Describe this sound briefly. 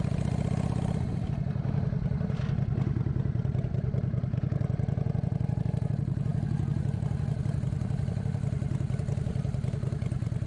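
An engine running steadily with a low, even hum.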